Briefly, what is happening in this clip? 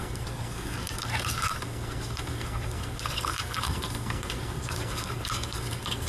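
Small clicks and rattles of wires, plug connectors and chassis parts being handled on an RC crawler build, over a steady low hum.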